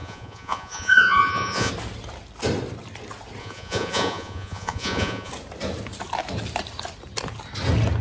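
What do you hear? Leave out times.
Presa Canario chewing a piece of raw meat: wet smacking and irregular crunches.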